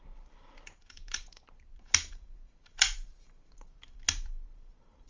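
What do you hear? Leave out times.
Daiwa Tatula TW 300HL baitcasting reel being worked by hand.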